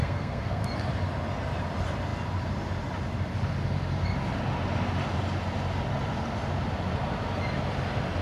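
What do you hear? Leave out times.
BNSF intermodal spine cars loaded with truck trailers rolling past, steel wheels on the rails making a steady rumble.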